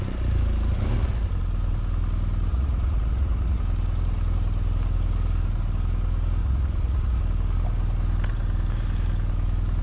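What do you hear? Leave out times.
BMW R1200GS boxer-twin engine running at low revs as the motorcycle rides slowly over dirt, with scattered knocks and clicks from the bike over the rough ground.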